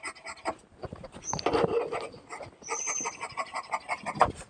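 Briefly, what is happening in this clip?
Large tailor's scissors cutting through folded cloth in a run of short, irregular snips, with the cloth rustling as it is shifted on the table.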